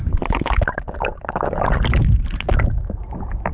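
Water sloshing and gurgling around a camera held just under the surface, heard muffled through its waterproof housing, with irregular knocks and a low churning rumble.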